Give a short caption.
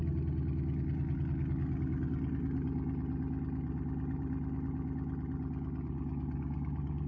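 Dodge Charger's 392 HEMI V8 idling steadily after a cold start, a deep continuous rumble.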